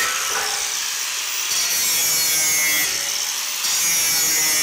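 Angle grinder with a cut-off wheel cutting through an aluminium loading ramp, a loud high grinding whine. It eases off twice for about a second, about half a second in and again about three seconds in, then bites back in.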